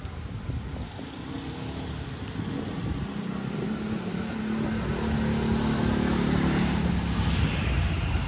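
Street traffic, with a motor scooter's engine growing louder as it approaches and passes close in the second half.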